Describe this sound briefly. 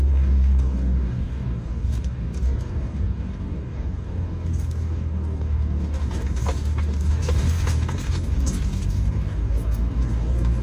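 Camper van driving, heard from inside the cab.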